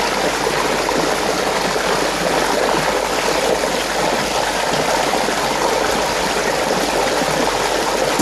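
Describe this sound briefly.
Water flowing and swirling steadily in a whirlpool.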